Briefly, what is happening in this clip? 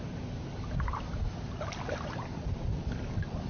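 Outdoor shallow-water ambience.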